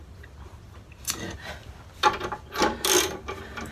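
A few short metal clicks and scrapes as a socket ratchet wrench is handled and fitted onto the winding screw of a steel scissor box lift, starting about a second in.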